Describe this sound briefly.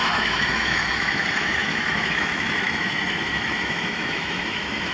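DCC sound-fitted model diesel locomotive running with a train of tank wagons: the decoder's diesel engine sound from its small onboard speaker, mixed with wheels running on the track.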